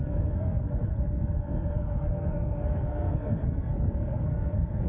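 Wind buffeting a helmet-mounted camera's microphone while riding an Ariel Rider X-Class 52V electric bike at road speed: a steady, rough low rush of air and road noise with a thin, steady whine underneath.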